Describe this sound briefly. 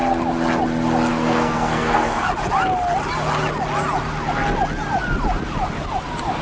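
Emergency-vehicle sirens sounding over engine noise: slow falling wails alternate with runs of fast yelping sweeps. The sound breaks off and changes abruptly a few times.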